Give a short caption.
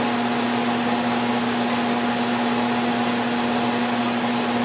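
Power sander running steadily on oak, a constant motor hum under the hiss of sandpaper on wood: sanding in preparation for the finish.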